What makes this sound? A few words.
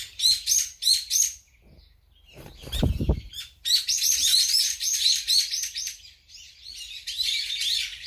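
songbird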